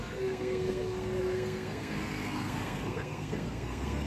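Heavy diesel cargo truck running close by, a steady low rumble, with road noise and faint voices over it. A held tone sounds in the first half.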